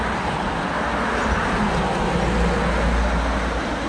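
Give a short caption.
Steady road traffic noise from cars on a multi-lane road, swelling as vehicles pass.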